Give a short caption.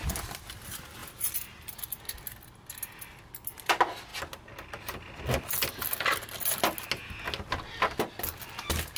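Footsteps and camera-handling clatter from someone walking through a door and down concrete steps.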